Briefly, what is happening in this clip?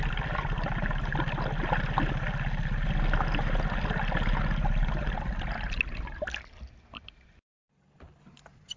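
Water rushing and gurgling past an underwater camera moving through the sea.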